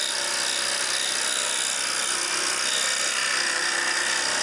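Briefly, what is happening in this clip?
Pégas scroll saw running, its reciprocating blade cutting through a thick wooden block.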